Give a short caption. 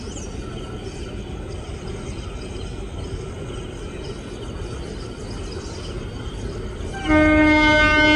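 Low rumble of an approaching train hauled by a WAP7 electric locomotive.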